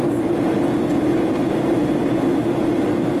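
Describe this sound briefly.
Steady cabin roar of a Boeing 737-800 in descent, heard from a window seat beside its CFM56-7B turbofan engine: engine and airflow noise as an even, deep rumble.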